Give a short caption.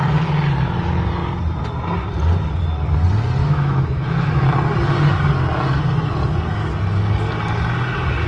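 Off-road army truck's engine running hard, its pitch rising and falling several times as it is revved.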